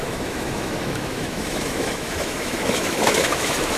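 Small sea waves washing against the boulders of a breakwater, with light wind on the microphone; one wash is slightly louder about three seconds in.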